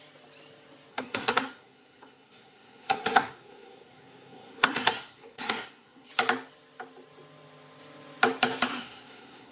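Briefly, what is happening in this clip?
Maktec MT362 plunge router cutting into a wooden slab, a steady high whine with the noise of the bit chewing wood.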